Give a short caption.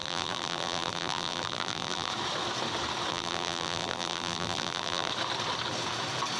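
Heavy rain pouring steadily in a storm, an even continuous hiss.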